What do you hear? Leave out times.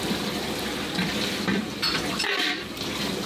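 Commercial kitchen clatter: dishes, utensils and pans knocking and clinking.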